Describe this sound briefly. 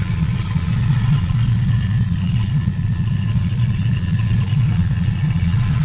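Porsche 959 twin-turbo flat-six engine idling steadily with a low drone.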